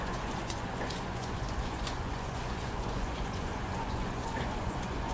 Soundscapes > Nature
After rain - birds, great ocean road, Australia
road, ocean, Australia, great, After, birds, rain